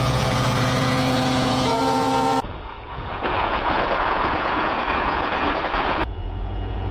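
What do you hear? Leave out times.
Three cuts of passing trains. First, a diesel locomotive's multi-tone horn sounds one long chord as the train approaches.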